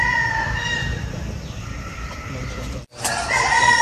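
Two drawn-out animal calls, each about a second long and held at a steady pitch: one at the start and one about three and a half seconds in. A steady low hum runs under them, and the sound drops out for a moment just after three seconds.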